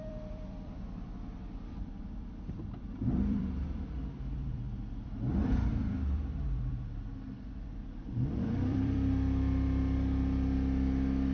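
2014 Jaguar XF's supercharged 5.0-litre V8 idling, then revved in park, heard from inside the cabin: two quick blips about three and five seconds in, then a longer rev held steady for about three seconds before dropping back to idle.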